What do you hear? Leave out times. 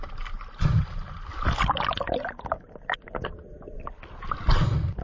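Sea water sloshing and splashing around a camera at the water's surface, with heavy irregular surges as waves wash over it and gurgling as it dips under.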